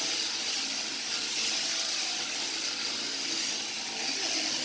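Overhead-drive sheep-shearing machine running steadily, its handpiece cutting the fleece off a sheep.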